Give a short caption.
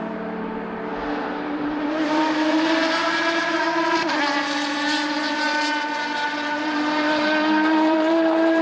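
Lucchini P207 prototype's 3.0-litre naturally aspirated BMW straight-six accelerating past at full throttle.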